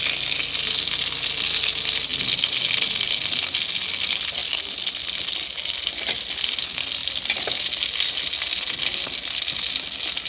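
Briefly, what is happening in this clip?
Pangas (pangasius) fish steaks frying in a pan of hot oil, rendered from the fish itself, with a steady, crackly sizzle.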